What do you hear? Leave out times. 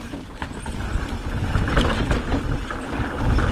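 Wind buffeting an action camera's microphone as a mountain bike descends fast, with the tyres crunching over dirt and rock and the bike rattling over bumps.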